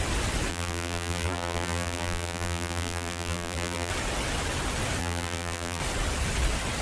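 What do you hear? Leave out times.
Heavy rain pouring steadily.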